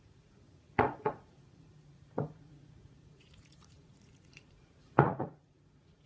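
Knocks against a glass baking dish as marinade ingredients go in: a quick double knock, a single knock, then another double knock near the end. Faint light clicks fall between them over a low steady hum.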